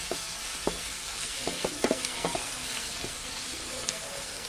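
Sliced onions and green chillies sizzling in oil in a nonstick kadai as they are sautéed, with a spatula scraping and tapping the pan in short, irregular strokes over a steady hiss.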